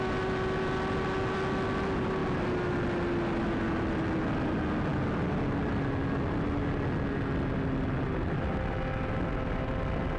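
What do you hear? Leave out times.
Sport bike's inline-four engine running at highway speed under heavy wind rush.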